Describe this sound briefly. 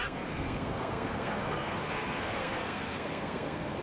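Ocean surf breaking and washing up a sandy beach: a steady, loud rush of waves and foam.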